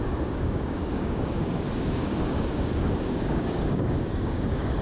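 Rough surf breaking in white water against the foot of a rocky sea cliff, a steady rush, with wind buffeting the microphone.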